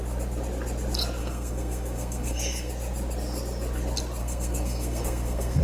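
Colored pencil scratching lightly on paper as a coloring-book page is shaded in, over a steady low hum. A short thump about five and a half seconds in, followed by a few light clicks.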